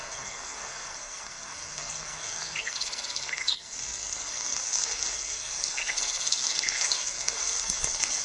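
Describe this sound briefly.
Marinated chicken pieces sizzling steadily in hot oil in a nonstick frying pan, with short high chirps sounding over the sizzle now and then.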